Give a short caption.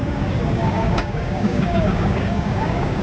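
Boeing 747 cabin noise at the gate: a steady low ventilation hum with indistinct passenger chatter, shifting abruptly a few times.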